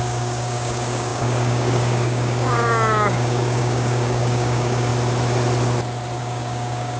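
Rice husking machinery running with a steady hum as unhulled rice is poured in. About three seconds in, a man lets out a short strained yell that falls in pitch.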